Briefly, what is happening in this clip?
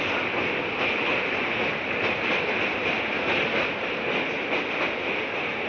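Passenger train running at speed, heard from inside a coach: a steady rush of wheel and track noise with faint scattered clicks from the rails.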